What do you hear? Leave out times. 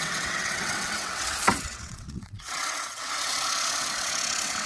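Bubba Blade Pro Series electric fillet knife running as it cuts a redfish fillet along the backbone.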